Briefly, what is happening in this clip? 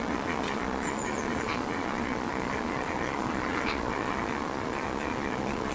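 Ducks quacking in a continual run of short calls over a steady background hiss.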